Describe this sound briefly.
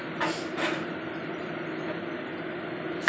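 Chef's knife slicing through papaya and striking a plastic cutting board: about five sharp, irregularly spaced knocks, over a steady background hum.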